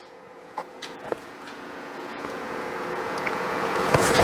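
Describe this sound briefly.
MIG welder burning plug welds through drilled holes in steel flat bar.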